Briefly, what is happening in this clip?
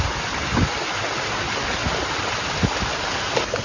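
Wind buffeting the microphone in low, irregular gusts over a steady rushing hiss.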